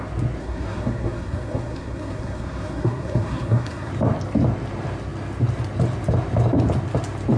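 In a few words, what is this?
spatula stirring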